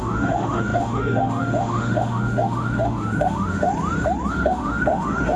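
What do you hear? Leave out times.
Ambulance siren on a fast yelp, heard from inside the ambulance over its engine and road noise.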